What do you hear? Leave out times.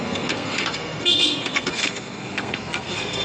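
Steel spoons clinking and scraping against a steel bowl as a piece of cooked mutton intestine is cut apart.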